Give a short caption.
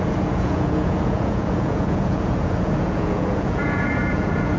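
Steady low rumbling outdoor background noise.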